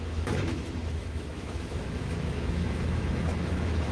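Steady low hum from a bank of dumpling steamer pots, with one sharp metallic knock about half a second in.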